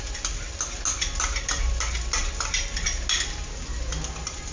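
Egg white being poured over rice in a hot frying pan, crackling with irregular sharp pops that are loudest about a second in and again just past three seconds. A low steady hum from the portable gas stove's burner runs underneath.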